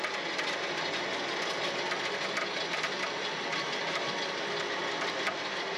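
Winch steadily pulling a 1983 Nissan 720 pickup up onto a flatbed car trailer, its motor running without a break. Mixed in is the scraping of the truck's rear wheel dragging instead of rolling.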